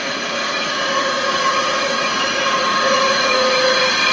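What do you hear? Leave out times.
Electric freight train approaching and running past, growing steadily louder.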